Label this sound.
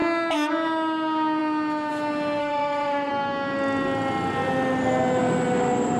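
siren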